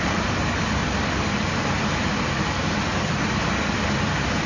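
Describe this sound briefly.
Steady rumble and rush of air inside a jet aircraft in cruise flight, even and unbroken, heaviest in the low end.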